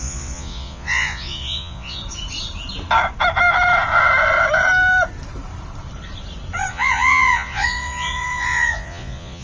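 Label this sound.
rooster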